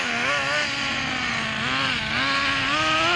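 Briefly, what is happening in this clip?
Small nitro-fuelled two-stroke glow engines of radio-controlled cars, buzzing at a high pitch and revving up and down again and again as the cars accelerate and slow.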